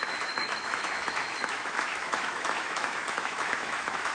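Audience applauding: steady, dense hand clapping.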